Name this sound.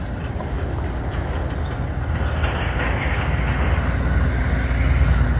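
pickup truck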